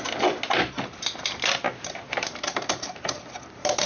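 Light metallic clicks and knocks, irregular and several a second, as a Shimano Dura-Ace crankset is handled and fitted onto a bicycle's bottom bracket, with a sharper cluster of clicks about three and a half seconds in.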